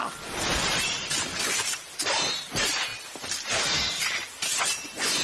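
A man's scream that falls in pitch, then a run of sharp katana clashes, metal on metal, several of them ringing briefly after the strike.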